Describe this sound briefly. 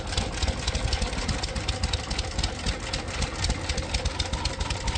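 Antique stationary gas engines running, a rapid, even beat of exhaust pops over a low rumble.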